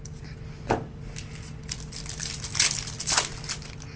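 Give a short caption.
Trading-card pack wrapper being torn open and crinkled: scattered soft rustles and a few short, sharper crackles.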